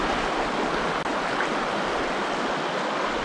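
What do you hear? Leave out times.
River water rushing over rocks and logs, a steady hiss.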